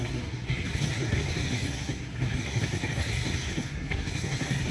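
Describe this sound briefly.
Freight train of flat and container wagons rolling past, hauled by two electric locomotives.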